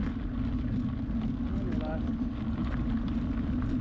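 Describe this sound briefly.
Steady rumble of wind on the microphone and tyres rolling over a gravel trail at riding speed, with a constant low hum under it.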